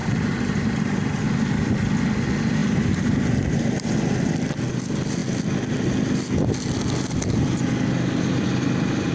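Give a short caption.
Motorcycle engine of a three-wheeled passenger taxi running steadily as it drives along the road, heard from the passenger seat with road and wind noise.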